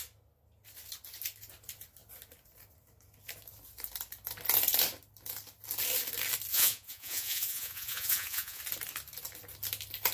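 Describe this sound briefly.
Clear plastic wrap and tape crinkling and tearing as they are peeled off a cardboard patch taped over a cracked door glass pane, with irregular rustling and crackling.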